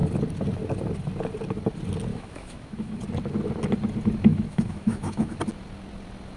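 Wooden stick stirring a clear liquid in a small plastic cup, with irregular scraping and tapping against the cup's sides, stopping about five and a half seconds in.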